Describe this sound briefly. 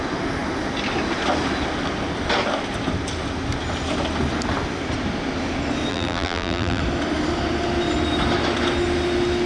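Volvo EC210B tracked excavator working landfill refuse: its diesel engine and hydraulics run steadily, with a few sharp metallic knocks.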